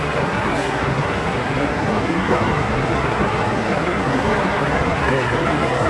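Steady outdoor rumble and hiss with no clear tone, rhythm or sudden event.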